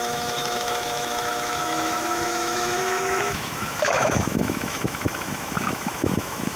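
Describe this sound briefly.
Goldfish crowding at a pond surface, making irregular small pops and plops as they mouth at the water.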